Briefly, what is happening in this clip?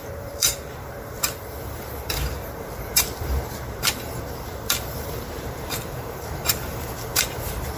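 A long-handled garden hoe chopping into soil.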